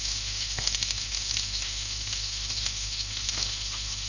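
Meatballs frying in olive oil in a pan, a steady sizzle with scattered crackles and light clicks as a spoon turns them.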